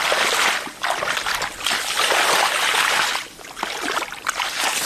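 Bare feet wading through shallow water over muddy grass, sloshing and splashing in uneven surges with each step, briefly quieter about three and a half seconds in.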